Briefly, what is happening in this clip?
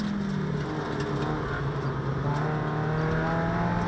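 Race car engine heard from inside the cockpit at racing speed.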